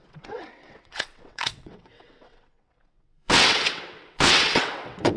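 Heavy breathing and footsteps from a running shooter. Then two very loud shots from a Mark 18 short-barrelled AR-15 carbine, about a second apart, each with a long echoing tail, followed by a few quicker cracks near the end.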